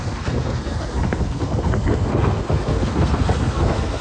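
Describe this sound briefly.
Vehicle cabin noise while driving over rough, wet ground: a low running rumble with many knocks and rattles, and wind buffeting the microphone.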